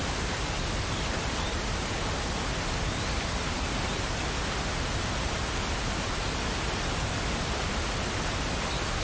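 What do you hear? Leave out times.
Rain falling as a steady, even hiss, with no thunder or single drops standing out.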